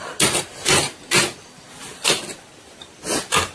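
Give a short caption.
Close-up eating sounds as instant noodles are eaten.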